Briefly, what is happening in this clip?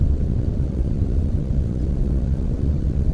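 Steady low rumble throughout.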